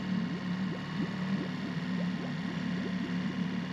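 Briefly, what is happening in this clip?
Small Yamaha outboard motor idling steadily.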